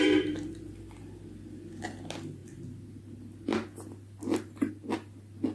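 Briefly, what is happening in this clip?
Pressed white clay coated in red clay being bitten and chewed.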